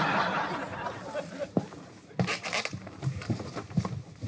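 Sitcom laugh track of audience laughter, fading out over the first second or so, followed by a few scattered footsteps on the floor.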